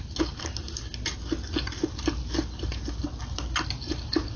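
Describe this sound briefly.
Chewing and biting of fried Spam and egg close to the microphone: steady mouth sounds with many small clicks and smacks, over a low steady hum.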